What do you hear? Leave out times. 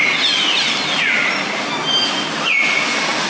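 Birds calling.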